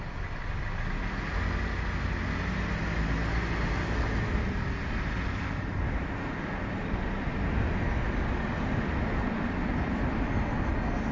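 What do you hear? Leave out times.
Steady road and tyre rumble of a car driving slowly along city streets.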